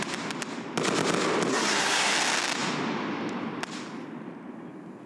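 A 49-shot, 30 mm firework cake (Triplex TXB853 Future X) firing, with a dense crackle of many small pops over a loud rush. A fresh loud volley hits about half a second in. The crackle then dies away over the last couple of seconds, with a few last scattered pops.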